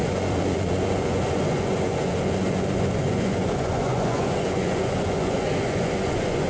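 Steady engine and road noise of a moving vehicle, heard from on board.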